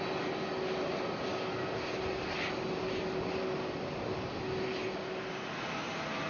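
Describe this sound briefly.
Jet engines of a Solaseed Air Boeing 737-800 at takeoff thrust as it lifts off and climbs away.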